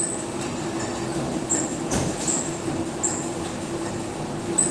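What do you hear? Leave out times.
Steady mechanical hum of gym room noise.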